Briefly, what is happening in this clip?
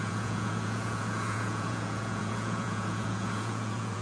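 Bobrick B-700 AirCraft hand dryer, set off by a hand under its nozzle, blowing steadily with a strong low hum.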